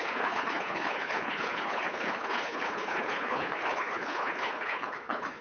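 Audience applauding steadily with many hands clapping, dying away about five seconds in.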